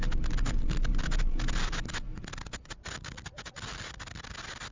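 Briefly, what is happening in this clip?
Falcon 9's nine Merlin engines during ascent, heard as a crackling rumble with hiss and many brief dropouts.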